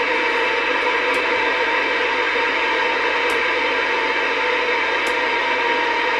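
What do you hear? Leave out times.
Steady receiver static hissing from a CRT Superstar 120 CB radio's speaker, with no station on the channel, as the rotary channel selector is stepped up through the channels.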